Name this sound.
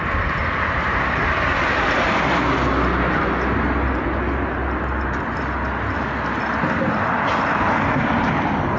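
traffic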